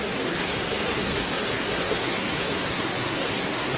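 Steady, even outdoor background noise: a constant rushing hiss with no distinct events in it.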